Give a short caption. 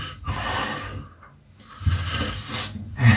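A man drying his face with a towel.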